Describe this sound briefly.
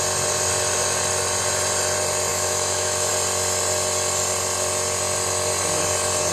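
Small electric pump running steadily with an even whine and hiss. It is working a thin hose fed into a spark plug hole during an engine carbon clean.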